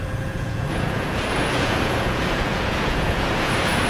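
Yard background noise: a low rumble, with a rushing hiss that swells about a second in and eases near the end.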